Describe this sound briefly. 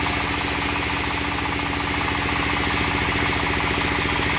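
A stationary engine running steadily, driving a vertical band sawmill as a log is pushed through the blade during a test cut.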